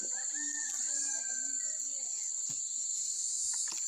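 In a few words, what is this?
rooster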